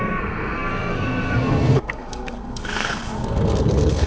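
A movie monster's long, wavering pitched cry that cuts off suddenly about two seconds in. Scattered clicks and a short hiss follow.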